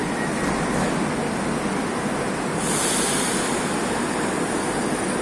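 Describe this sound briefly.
Metro train pulling out of the platform: its running noise builds as it gathers speed past.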